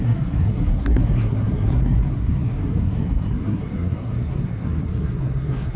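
Road and engine noise inside a moving car's cabin: a steady low rumble, with a couple of brief clicks about one and two seconds in.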